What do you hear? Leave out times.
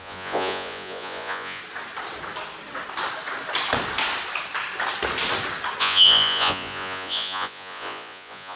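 Table tennis ball being hit back and forth in a rally, sharp clicks off the rackets and the table following one another at a steady pace.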